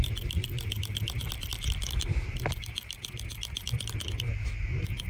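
Manual hand-squeezed hair clippers working fast through short hair, the blades clicking at several snips a second. Near the middle the clicking breaks off briefly, with one sharper click, before starting again.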